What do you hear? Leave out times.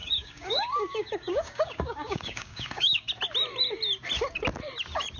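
A flock of chickens calling all at once: many short, high chick peeps over lower hen clucks and squawks.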